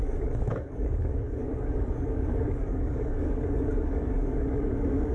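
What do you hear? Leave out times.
Loud, steady wind rush over a bike-mounted camera's microphone while riding at racing speed, with a low drone underneath.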